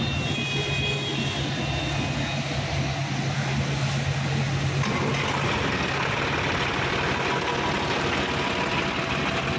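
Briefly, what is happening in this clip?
Sonalika DI-50 RX tractor's diesel engine idling.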